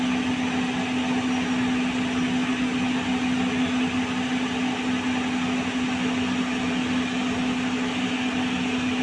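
Steady hum of a running appliance motor: one steady low tone over an even hiss.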